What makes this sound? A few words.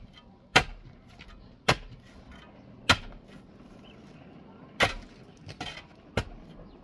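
chopping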